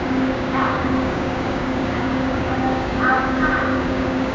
Kaohsiung Station - train
Before starting the train noise, Train traveling through, Sony ECM-MS907, Sony Hi-MD MZ-RH1
高雄市 (Kaohsiung City), 中華民國, February 2012